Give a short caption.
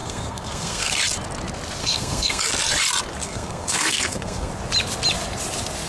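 Steel trowel scraping and spreading wet cement across the brick chimney top around a clay flue tile, in a string of uneven scraping strokes with short pauses between them.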